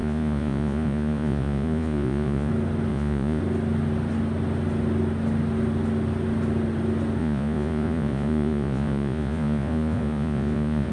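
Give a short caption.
Boat engine running steadily: a constant low drone with no change in speed.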